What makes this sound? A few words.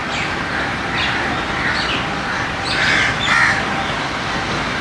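crow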